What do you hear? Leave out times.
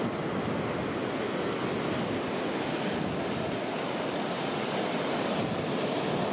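Ocean surf breaking on the shore, a steady rush of waves.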